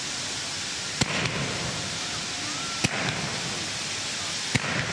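Ground fountain fireworks hissing steadily as they spray sparks, with sharp cracks about a second in, about three seconds in and near the end.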